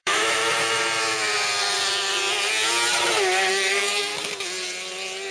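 Sports prototype race car passing at speed under full throttle, its engine loud and high-pitched. The pitch drops about two and a half seconds in as it goes by, and the sound falls away near the end as it drives off.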